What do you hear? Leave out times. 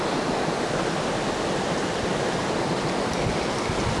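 Creek water rushing steadily over a small rapid, an even wash of noise.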